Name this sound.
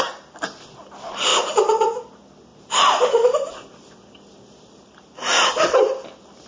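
laughter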